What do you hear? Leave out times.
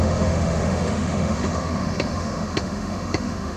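An engine passing.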